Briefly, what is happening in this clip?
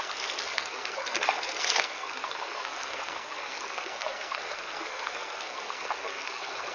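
Shallow rocky stream running and trickling over stones, with a few short sharp splashes.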